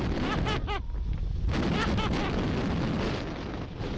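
Heavy wind buffeting the camera's microphone, a loud low rumble that eases a little near the end, with people's voices heard briefly at the start and about two seconds in.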